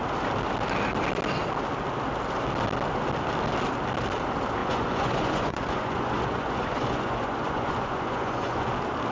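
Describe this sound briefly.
Car interior noise at about 90 km/h on a rough, worn asphalt road: steady tyre and road rumble.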